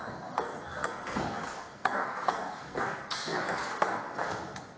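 Table tennis rally: the ball clicks sharply off paddles and table, about two hits a second.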